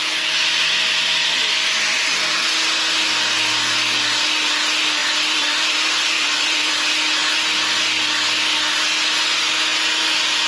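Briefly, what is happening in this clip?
Electric hoof-trimming grinder running steadily, grinding on a cow's claw.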